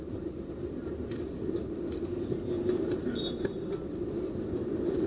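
Steady low rumble of outdoor background noise, with a few faint knocks and a brief high tone about three seconds in.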